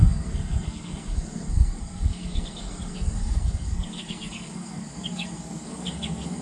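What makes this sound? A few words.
insects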